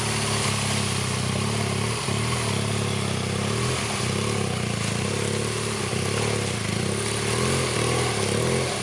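BMW GS adventure motorcycle engine running at low revs as the bike crawls through deep muddy water, its pitch rising and falling a little with the throttle.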